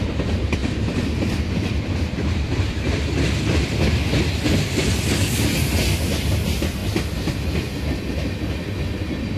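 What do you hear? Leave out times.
Mixed freight train cars rolling past close by: a steady rumble of steel wheels on rail with the clickety-clack of wheels over rail joints.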